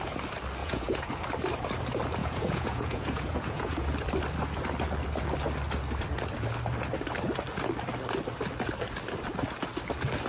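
Horses' hooves splashing through a shallow creek and knocking on the stones of its bed as the horses walk, in an irregular run of splashes and clacks. A low rumble sits under the splashes from about half a second in until about six and a half seconds in.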